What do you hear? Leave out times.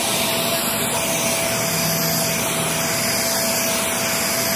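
A handheld hair dryer blowing hair straight during a Dominican blowout.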